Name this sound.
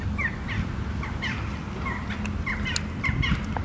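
birds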